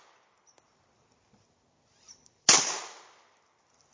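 A single 9 mm pistol shot from a Glock 43, about two-thirds of the way in, sharp and loud, its report dying away over about a second. At the start the tail of the previous shot is still fading out.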